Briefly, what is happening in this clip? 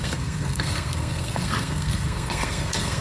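Pork slices with lemongrass and chili sizzling in a steel wok as they are stir-fried with chopsticks. Several sharp clicks of the chopsticks against the pan cut through the steady frying hiss.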